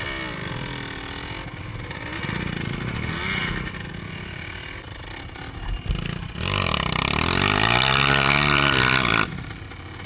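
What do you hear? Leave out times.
Quad engines running along a rough trail.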